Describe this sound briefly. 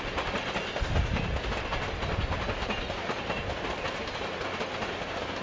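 NS class 1200 electric locomotive 1202 hauling a train of Intercity carriages past, its wheels clicking steadily over the rails and points.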